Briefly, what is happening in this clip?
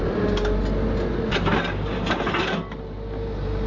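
Komatsu HB 215 LC hybrid excavator running steadily, its engine hum and hydraulics carrying a steady whine, while the grapple handles boulders.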